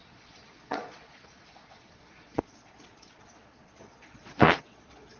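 Light rain, faint and steady, with a few separate drips or taps: a soft one about half a second in, a sharp click partway through, and a louder short one near the end.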